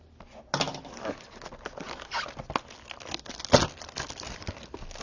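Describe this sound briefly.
A trading card box's cardboard and wrapping being torn open by hand.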